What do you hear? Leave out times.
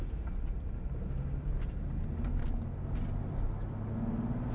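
A 2020 Jeep Gladiator Rubicon driving on a paved road: a steady engine hum with tyre and road rumble.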